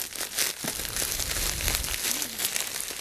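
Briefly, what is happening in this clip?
Plastic mailer bag and bubble wrap crinkling as they are cut open with scissors: a steady crackle of rustling plastic.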